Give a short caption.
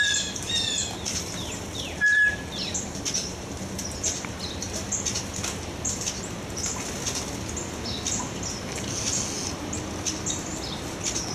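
Blue jays and other birds calling.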